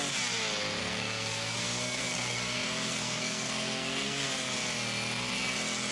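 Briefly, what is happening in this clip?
Small petrol engine of a brush cutter running steadily while cutting tall grass.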